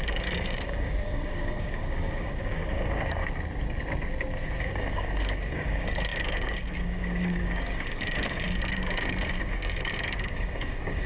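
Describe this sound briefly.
Wind buffeting the microphone and water rushing past the hulls of a Hobie Cat 16 catamaran under sail, loud and steady.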